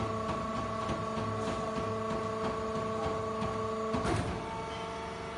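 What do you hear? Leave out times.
Vertical hydraulic fiber baler's power unit running, a steady whine of the electric motor and hydraulic pump.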